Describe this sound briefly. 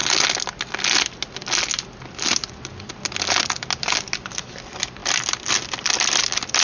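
Thin clear plastic bag around a squishy toy crinkling in irregular bursts as hands turn and squeeze it.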